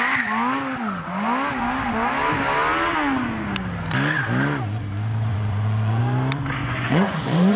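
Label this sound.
motorcycle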